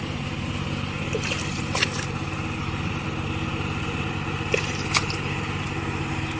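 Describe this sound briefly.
Small longtail outboard engine on a wooden sampan, running steadily at low speed.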